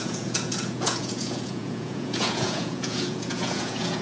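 Wooden spoon scraping and knocking in a skillet and against a metal muffin tin as a thick suet mixture of bacon fat and seeds is scooped into paper baking cups. There are a few sharp clicks in the first second, then softer scrapes.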